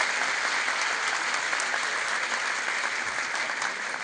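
Spectators applauding in a sports hall: a dense patter of many hands clapping, beginning to thin out near the end.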